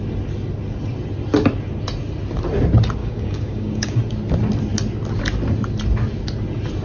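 A person chewing bread with the mouth full: scattered soft clicks and smacks, with one louder click about a second in.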